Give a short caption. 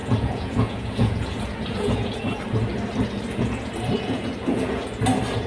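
Creamy gravy simmering in a kadai on a lit gas stove.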